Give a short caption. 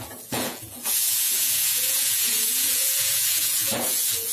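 A few knocks.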